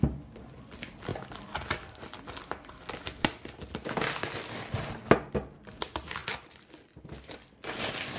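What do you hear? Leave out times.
Packaging crinkling and rustling while a small clear plastic nine-drawer organizer is unboxed.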